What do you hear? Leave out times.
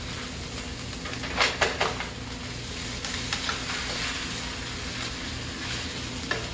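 Shrimp fried rice sizzling in a skillet as it is stirred and tossed with a spatula.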